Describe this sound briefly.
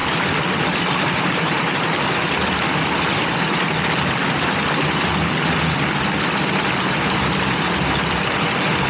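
Water from a plaza fountain's wall jets falling into its basin: a steady, even splashing hiss.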